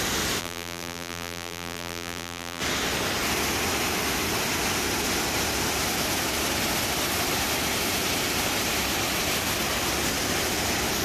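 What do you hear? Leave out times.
Rushing whitewater of a mountain river pouring over rocks and boulders: a steady roar of water that grows gradually louder.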